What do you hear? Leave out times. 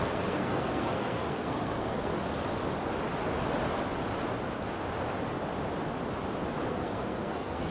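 Small ocean waves breaking and washing up a sandy beach.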